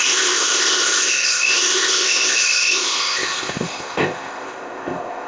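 Dremel rotary multi-tool with a sanding attachment whining at high speed as it polishes the edge of a brake pad. Its pitch dips a few times as it is pressed against the pad. It winds down about three and a half seconds in, and a single knock follows.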